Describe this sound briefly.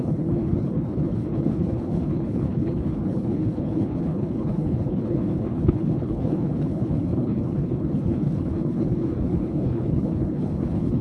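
Steady, low drone of an airliner cabin in cruise flight, the engine and airflow noise heard through the cabin, with a faint steady hum on top.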